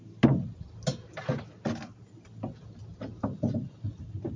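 Handling noise: a string of irregular knocks and scuffs as a phone is moved about and bumped, the loudest knock about half a second in.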